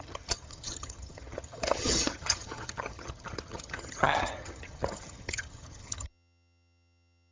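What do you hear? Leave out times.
A person biting and chewing soft fried eggs, with wet mouth sounds and small clicks.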